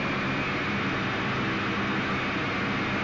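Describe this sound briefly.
Syma X5C-1 quadcopter's four small brushed electric motors and propellers running, heard through the drone's own onboard camera: a loud, steady whine that wavers slightly in pitch as it flies.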